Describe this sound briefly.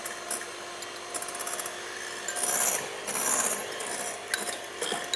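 Electric hand mixer running at speed, its beaters whipping a meringue mixture in a bowl.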